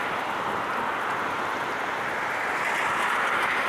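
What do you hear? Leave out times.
Wind and small choppy waves on open bay water, a steady rushing hiss.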